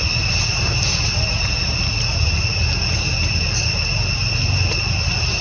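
Insects calling in a steady, unbroken high-pitched drone over a low background rumble, with a single sharp click near the end.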